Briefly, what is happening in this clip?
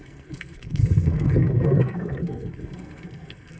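Scuba diver breathing underwater through a regulator.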